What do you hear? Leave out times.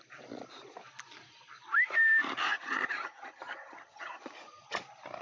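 American Bully dogs close by.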